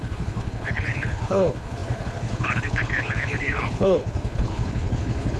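Motorcycle engine running steadily, a continuous low pulsing rumble, with a man's voice talking over it in short stretches.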